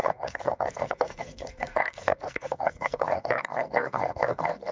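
Stone roller (nora) grinding garlic and ginger on a flat stone slab (shil): rapid, rhythmic rasping strokes of stone on stone, crushing the cloves into a paste.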